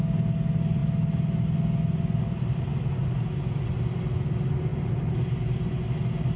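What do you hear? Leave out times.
Steady low drone of a 2014 Ford Mustang GT with its 5.0-litre Coyote V8, heard from inside the cabin while cruising at highway speed, with road and tyre noise.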